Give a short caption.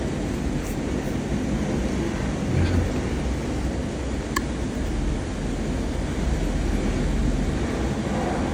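Steady low rumble and hiss of background noise.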